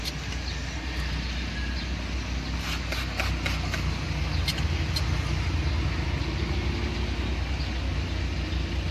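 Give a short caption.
A cutter blade scraping wet window tint off a car's door glass in short strokes, heard as scattered clusters of faint ticks over a steady low rumble.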